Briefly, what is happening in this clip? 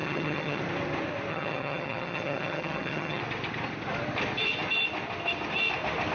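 Street traffic: a motor vehicle engine running close by.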